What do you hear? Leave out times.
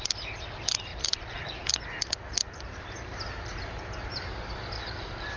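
Birds calling in the open over a steady low rumble.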